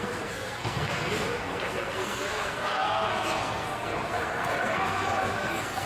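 Ice hockey game sounds in an indoor rink: sharp clacks of sticks and puck over the hum of the arena, with players and spectators shouting, loudest about halfway through.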